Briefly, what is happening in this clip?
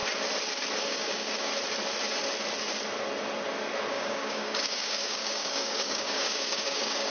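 Factory robot cell running.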